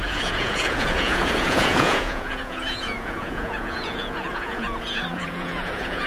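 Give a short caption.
A flock of water birds calling all at once.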